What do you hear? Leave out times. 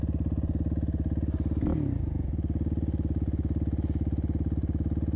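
Suzuki RMX450Z dirt bike's single-cylinder four-stroke engine idling steadily close by with an even, fast pulse.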